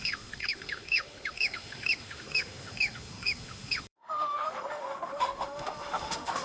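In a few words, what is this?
chicken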